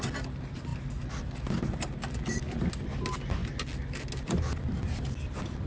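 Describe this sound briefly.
Scattered light clicks, taps and scrapes of hand tools working at rubber coolant hoses and their clamps on the engine, over a low steady hum.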